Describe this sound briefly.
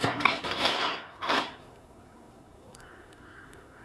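Birds calling.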